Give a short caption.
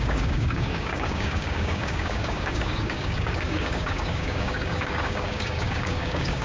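Steady rain with low rolls of thunder.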